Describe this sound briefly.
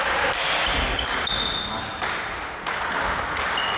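Table tennis ball clicking off rubber bats and the table in a fast doubles rally, with a few short high squeaks.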